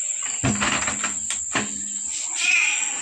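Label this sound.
cat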